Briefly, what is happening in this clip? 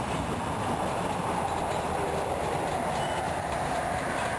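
Freight train of tank wagons rolling past close by, with a steady noise of wagon wheels running on the rails.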